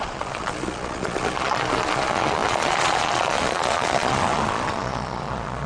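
Wheels and rolling stock of VIA Rail's The Canadian, a passenger train of stainless-steel cars, running away on the rails. The rolling rumble is dotted with many sharp wheel clicks and swells to its loudest about two and a half seconds in before easing off.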